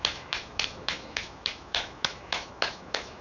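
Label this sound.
tortilla patting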